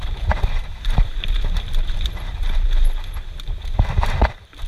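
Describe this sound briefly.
Mountain bike rolling fast down a dirt singletrack: knobby tyres rumbling over the ground and the bike rattling and clattering over roots and rocks, with sharp knocks from hard bumps.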